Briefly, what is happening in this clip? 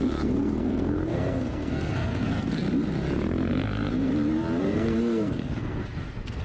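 Off-road motorcycle engines in a hare scramble, revving up and dropping back over and over, several at once at different pitches.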